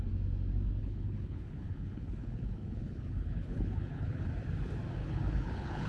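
Street traffic: a steady low rumble of motor vehicles, with one growing louder as it passes close near the end.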